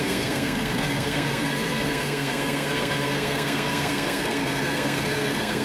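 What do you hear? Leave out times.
A long string of empty CSX coal cars rolling steadily past, a continuous rumble of steel wheels on rail with no letting up, mixed with heavy rain falling.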